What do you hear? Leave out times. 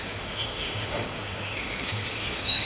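Bird-chirping background track: runs of rapid, high, repeated chirps with twittering calls between them. Under it is a faint steady sizzle of chicken frying in butter.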